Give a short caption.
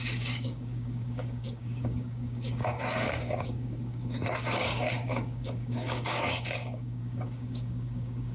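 Kitchen knife slicing through red bell pepper on a wooden cutting board.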